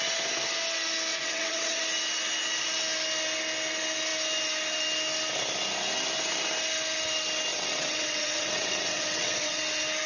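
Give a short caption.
Small electric hand mixer running steadily at one even pitch, its beaters whirring through brownie batter in a bowl.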